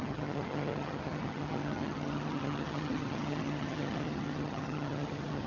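Steady low rumbling outdoor noise, with a faint steady hum coming in about one and a half seconds in.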